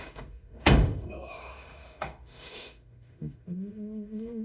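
A loud slam about half a second in, followed by softer clicks and rustling, then a person's voice holding one steady low note through the last second and a half.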